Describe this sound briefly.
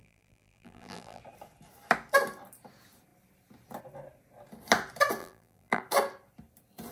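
Chef's knife slicing a raw carrot into sticks on a wooden cutting board: irregular knocks of the blade cutting through onto the wood, coming in quick clusters with short pauses between them.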